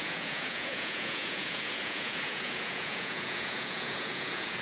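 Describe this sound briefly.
Small waterfall pouring over a rock face and splashing into its pool: a loud, steady rush of falling water.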